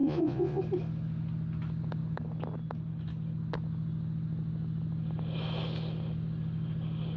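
A steady low hum, with a quick run of five short pitched sounds about half a second in, then a few faint sharp ticks and a soft rustle as a cat plays with a feather toy on a scratching post.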